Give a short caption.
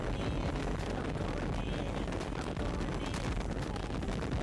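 Twin Evinrude 250 two-stroke outboard motors driving a 32 ft Scorpion speedboat at speed, a loud steady roar with the rush of water, under heavy wind buffeting on the microphone.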